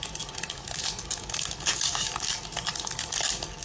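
Foil wrapper of a Pokémon trading-card booster pack crinkling in many irregular small crackles as it is handled and opened by hand.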